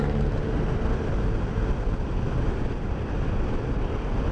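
Yamaha NMAX 155 scooter's single-cylinder engine running at cruising speed, largely buried under steady wind rumble on the microphone, with a brief rush of noise at the start.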